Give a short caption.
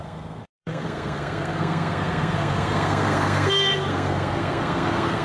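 Boeing 737 jet engines at takeoff thrust.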